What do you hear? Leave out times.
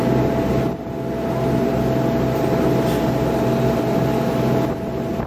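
Inboard engine of a small passenger shuttle boat running steadily under way: a constant drone and hum over the rush of water and wind.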